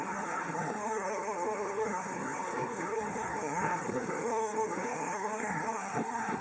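Electric locomotive humming with two steady tones over a hiss, with irregular low thumps of wind on the microphone.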